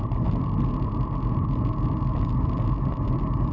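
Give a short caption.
Steady wind rushing over the microphone of a handlebar-mounted action camera on a moving road bike, mixed with tyre and road noise.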